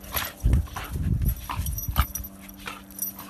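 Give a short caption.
Two dogs play-fighting, making short, irregular growls and yips, with scuffling and bumps as they grapple on dry grass.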